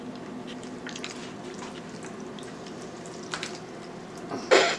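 Set Jello squelching and dripping as a pair of headphones and their cords are pulled out of a plastic tub, with one short, loud burst of sound near the end.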